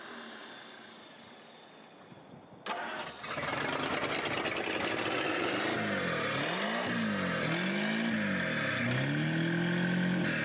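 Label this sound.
car engine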